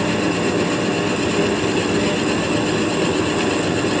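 Belt-driven vertical column drill machine running steadily, its twist drill cutting into a mild steel workpiece without coolant and throwing off continuous chips.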